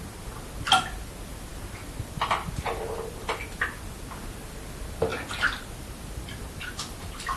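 Light, irregular taps and clicks of a ping pong ball being batted about a bathtub by kittens, coming in small clusters, with the sharpest single click about a second in.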